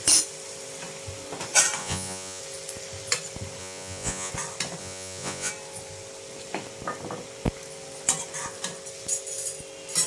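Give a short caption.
Spatula scraping and knocking against a metal kadhai as cauliflower keema with peas is stirred, with a light sizzle from the hot pan. The scrapes and clicks come irregularly.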